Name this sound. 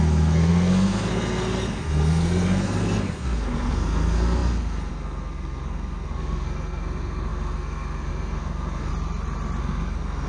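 tractor engine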